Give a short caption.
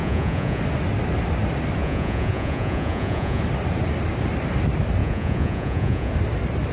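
Whitewater river rapids and a broad waterfall rushing, a steady, unbroken roar of water.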